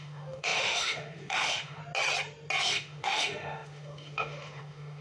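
A metal spoon scraping and clinking against a ceramic plate as chopped pineapple is spooned off it: about six sharp clinks over the first four seconds or so.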